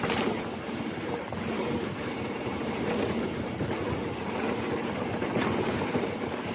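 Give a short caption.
Mountain bike ridden fast down a rough dirt singletrack: steady tyre and chain rattle broken by frequent sharp knocks over bumps and little hops.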